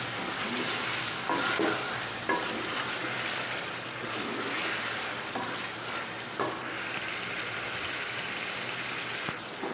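Chicken and potato pieces sizzling as they fry in oil and spice masala in an aluminium pot while being stirred with a wooden spoon, with a few sharp knocks of the spoon against the pot. This is the bhuna stage, frying the meat and potatoes in the masala before water is added.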